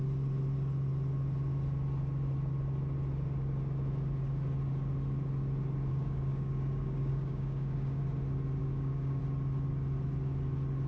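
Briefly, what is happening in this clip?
Helicopter in flight: a steady, unchanging drone of engine and rotor, a strong low hum with higher tones above it.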